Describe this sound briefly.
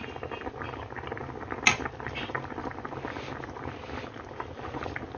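Coconut-milk adobo broth boiling in an open frying pan: a steady crackle of small bubbling pops.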